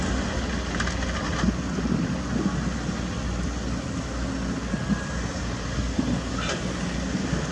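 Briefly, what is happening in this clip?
Caterpillar 320D2 GC hydraulic excavator's diesel engine running steadily under digging load, with a few short, sharp metallic knocks from the working boom and bucket.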